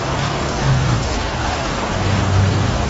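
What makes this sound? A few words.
rain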